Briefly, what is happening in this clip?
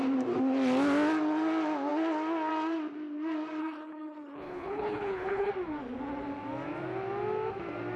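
Porsche 911 GT3 rally cars' flat-six engines at full race revs, the pitch repeatedly climbing and dropping through gear changes and lifts into corners.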